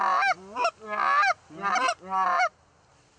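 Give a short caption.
Canada geese honking.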